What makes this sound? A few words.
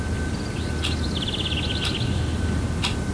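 clock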